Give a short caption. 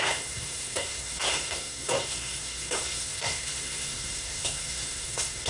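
A spoon stirring sliced bell pepper, mushrooms and onion sautéing in butter in a skillet, knocking and scraping against the pan in irregular clicks over a faint sizzle.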